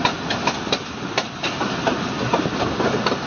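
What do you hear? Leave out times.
Pakistan Railways Subuk Raftar Express railcar running along the track, heard from on board: a steady rumble of motion with constant clicking and clatter from the wheels on the rails.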